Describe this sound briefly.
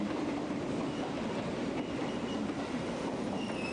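JR West 283 series limited express electric train moving along a station platform as it departs: a steady rumble of wheels on rail, with faint whining tones that glide in pitch.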